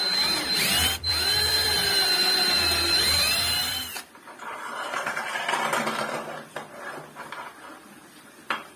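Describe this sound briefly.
Handheld power drill driving screws into a wooden jig. Its motor whines in several bursts, and the pitch rises and falls as the trigger and load change.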